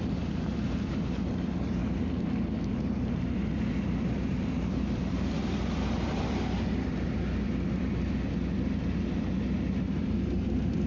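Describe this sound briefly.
Steady rumble of a car driving in heavy rain, heard from inside the cabin: tyre and road noise on the wet road mixed with rain on the car body and windows.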